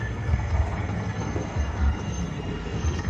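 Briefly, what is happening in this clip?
IAR 316B Alouette III helicopter flying past low, a steady rotor and turbine rumble with a repeated low thudding from the blades.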